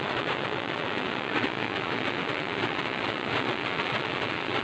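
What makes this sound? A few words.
rain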